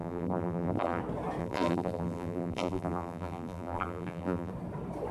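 A few light clicks and knocks of kitchen utensils, the loudest about one and a half seconds in, over a low steady hum.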